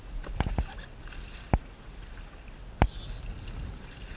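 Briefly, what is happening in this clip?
Choppy seawater slapping and splashing against a plastic kayak hull, with wind rumbling on the microphone.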